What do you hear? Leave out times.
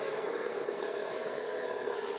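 RC scale crawler's electric motor and gearbox whining steadily as it climbs through dry leaves. The whine drops away as the throttle eases.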